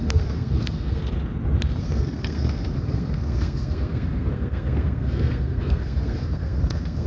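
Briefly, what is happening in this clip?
Steady low rumble of a train running at speed, heard from inside the carriage.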